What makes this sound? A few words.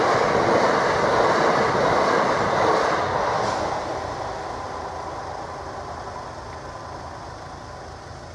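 train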